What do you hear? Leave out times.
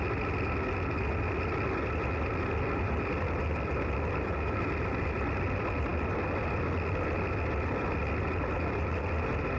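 Steady wind rush over an action camera's microphone with tyre and road noise from a road bike riding at about 40–50 km/h, an even, unbroken rumble with a faint steady whine above it.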